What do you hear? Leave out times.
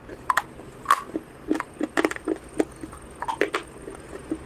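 A person biting and chewing a crunchy food up close, with many short crisp crunches one after another.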